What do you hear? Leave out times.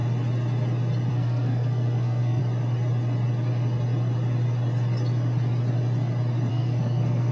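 Steady low electrical hum with a faint hiss.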